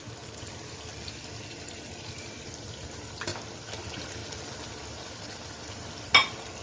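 Spicy onion-tomato masala sizzling gently in a non-stick wok while peeled boiled eggs are slid in from a plate. There are two sharp knocks near the end.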